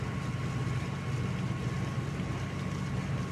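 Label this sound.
boat engine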